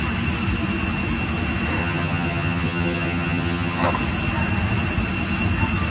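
Steady low outdoor rumble with a constant high-pitched whine over it, and a single sharp click about four seconds in.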